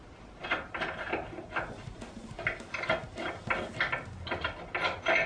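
Socket ratchet wrench clicking in short, irregular strokes as a fastener is worked loose at the rear axle of a Derbi 50cc motorbike.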